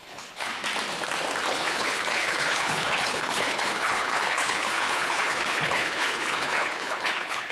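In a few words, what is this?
audience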